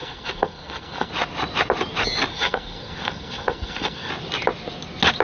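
A hard raw jackfruit being sliced lengthwise on a boti, its fixed curved blade forced through the tough rind: a string of sharp crunching cracks, coming closer together and louder near the end.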